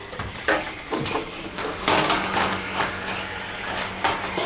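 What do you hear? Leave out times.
Street-food stall sounds: scattered clinks and knocks of dishes and utensils over a steady low engine hum from traffic.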